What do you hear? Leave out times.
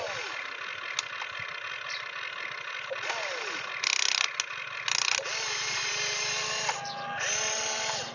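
A radio-controlled toy excavator's electric motors and plastic gearboxes whine as it slews its upper body and lifts its boom, the pitch sliding up and down as the motors speed up and slow.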